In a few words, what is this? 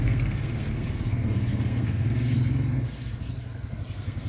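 motorcycle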